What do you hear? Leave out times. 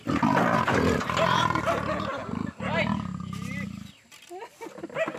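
A tiger roaring.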